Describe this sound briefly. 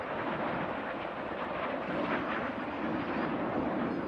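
Jet engine noise from a formation of BAE Hawk T1 jets with Rolls-Royce Turbomeca Adour turbofans flying past, growing steadily louder as they approach.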